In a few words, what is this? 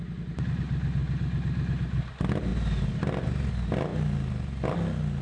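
motorcycle exhaust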